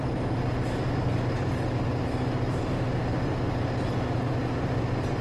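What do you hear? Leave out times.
Ship's engine-room machinery running: a loud, steady drone with a low hum and a thin high whine, and a few faint metallic ticks.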